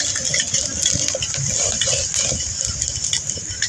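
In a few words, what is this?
frying food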